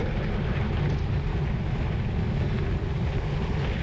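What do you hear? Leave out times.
Steady wind rumble on the microphone of a camera riding along on a cyclocross bike during a race, low and unbroken.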